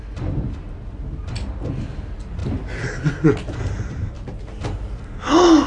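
Footsteps on old wooden stairs strewn with broken brick and plaster, with scattered crunches and knocks of debris under the shoes. Short vocal sounds from a man come around the middle, and a louder one just before the end.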